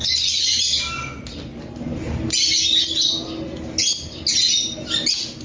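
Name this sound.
hand tools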